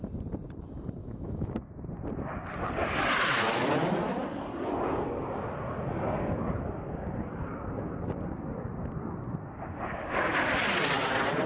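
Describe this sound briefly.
Racing airplanes flying low past, one after another.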